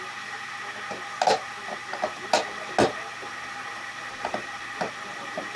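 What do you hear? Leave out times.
Plastic building bricks being handled and pressed together: a run of irregular sharp clicks and taps.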